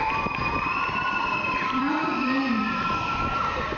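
Audience cheering and shouting, with long, high-pitched held cries.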